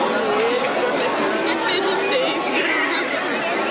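Crowd chatter: many people talking at once, a steady blur of overlapping voices with no single speaker clear.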